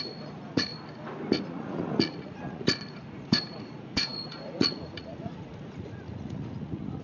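Regular sharp metallic clinks, each with a short ringing tone, about three every two seconds; they stop a little past halfway, over a low murmur of voices.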